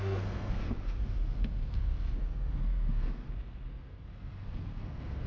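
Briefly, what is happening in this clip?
Road noise from a bike-mounted camera: passing traffic and a steady low wind rumble on the microphone while riding downhill.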